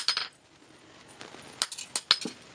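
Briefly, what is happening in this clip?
Hand hammer striking a steel bar on an iron anvil block.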